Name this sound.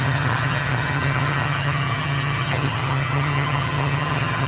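power shear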